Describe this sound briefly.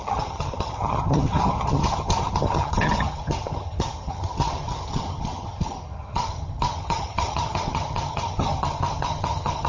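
Paintball markers firing.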